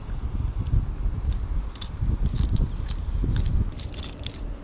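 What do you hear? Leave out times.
Sharp clicks and crunchy rustling of gloved hands working a large hard-plastic wobbler's treble hooks free from a small pike's mouth.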